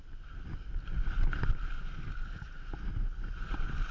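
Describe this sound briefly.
Wind buffeting the helmet camera's microphone while skiing, with skis scraping and hissing over firm, wind-packed snow.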